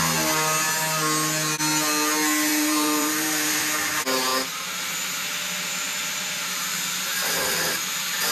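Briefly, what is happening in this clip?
Handheld power tool grinding old bonding material off a C3 Corvette's fiberglass body, its whine shifting in pitch as it bites, over the steady drone of a shop vacuum pulling away the dust.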